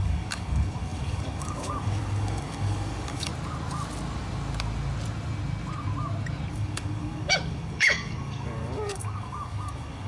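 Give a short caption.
Two puppies play-fighting, with low dog growling and scuffling.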